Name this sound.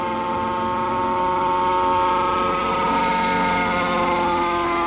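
helicopter engine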